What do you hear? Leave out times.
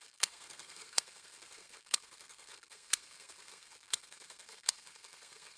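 Model open-crank four-stroke petrol engine running on its hit-and-miss governor.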